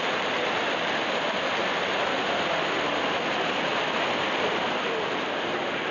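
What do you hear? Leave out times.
Steady, even rattling rumble of Hornby O gauge tinplate model trains running on tinplate track, blended with the general hubbub of a busy exhibition hall.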